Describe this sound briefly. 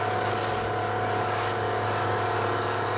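Rough-terrain crane's diesel engine running steadily, with a high hydraulic whine as the boom is worked.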